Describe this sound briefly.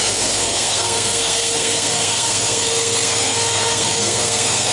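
A machine running steadily: an even, high hiss over a constant hum.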